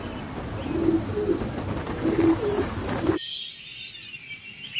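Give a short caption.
Emerald dove giving a series of low, soft coos over the steady rush of running water.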